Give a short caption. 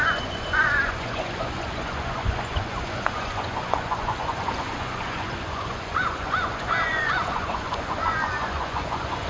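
Common eider hens and ducklings calling.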